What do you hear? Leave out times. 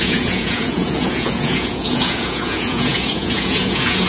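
Kitchen sink tap running steadily, water splashing into the sink as things are washed under it.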